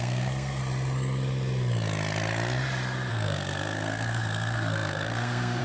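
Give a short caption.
New Holland 3630 tractor's diesel engine running under load while it pulls a harrow through tilled soil.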